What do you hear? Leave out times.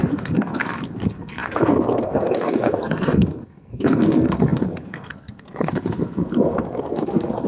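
Mountain bike rolling fast downhill on a dirt and rock trail: tyres crunching over the ground, with knocks and rattles from the bike over bumps, coming in uneven surges.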